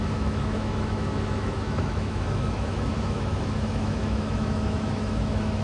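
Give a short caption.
Steady machinery hum of a bakery's rotating-deck bread oven and its equipment running, with several held tones.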